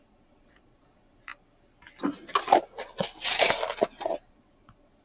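Rustling and crinkling with small clicks as a plastic container of pearl embellishments is handled and picked through. It starts about two seconds in and lasts about two seconds.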